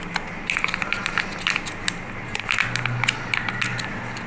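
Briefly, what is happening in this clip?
Hands handling Kinder Joy packaging.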